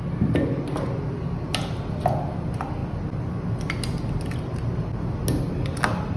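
Sliced strawberries dropped one by one into liquid strawberry gelatin in a glass dish: about half a dozen soft, small wet plops and splashes, irregularly spaced.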